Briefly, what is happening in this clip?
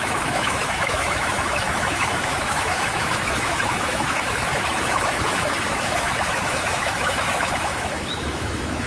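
Tanew river rushing over small rapids, a steady, even rush of water.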